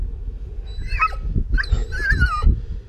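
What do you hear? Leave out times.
German shepherd puppy giving short, high whines and yips in scattered bursts while held back on its leash, facing a tug toy.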